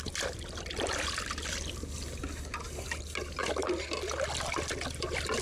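Water trickling and pouring, with scattered light knocks and clinks.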